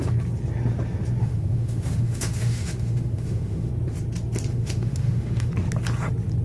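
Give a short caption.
Comic books being handled and swapped, with scattered light rustles and clicks over a steady low hum.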